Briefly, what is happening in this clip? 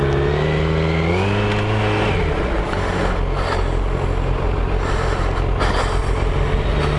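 Motorcycle engine running at low speed through the ridden bike.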